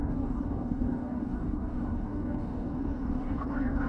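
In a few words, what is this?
car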